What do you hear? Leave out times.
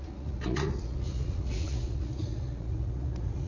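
A steady low rumble throughout, with a few light clicks and taps of a hand tool and small parts as a screw is worked out of the fuel-tank vent check valve.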